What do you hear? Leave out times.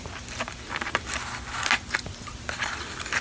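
Nail clippers snipping the plastic ties on a cardboard-backed cat toy package: a few sharp, widely spaced clicks, with rustling and crinkling of the card and plastic between them.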